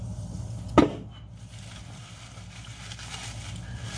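A single sharp knock about a second in, an aluminium drink can set down on a hard surface after a swig, over a steady low hum.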